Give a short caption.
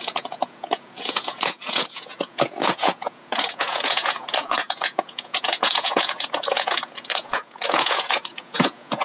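A cardboard trading-card box being torn open and handled: a quick, irregular run of clicks, scrapes and rustles.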